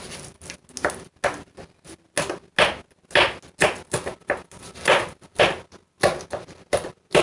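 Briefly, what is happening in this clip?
Kitchen knife chopping green chillies on a plastic cutting board.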